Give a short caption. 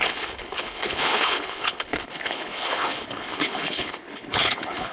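Nylon bags and stuff sacks rustling as camping gear is handled and packed by hand, in irregular bursts.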